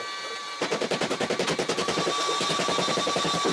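A loud, rapid mechanical rattle of even knocks, about ten a second, in two spells of a second or so each with a short break between, over the steady whine and hiss of a running cordless heat gun.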